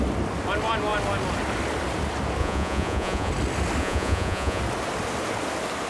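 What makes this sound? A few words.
boat wake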